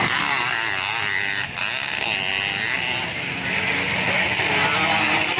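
Dirt-bike race engines revving hard, their pitch rising and falling as the bikes accelerate past, with a brief break about one and a half seconds in.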